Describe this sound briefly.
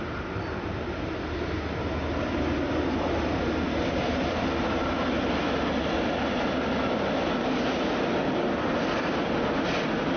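Container freight train passing on the rails.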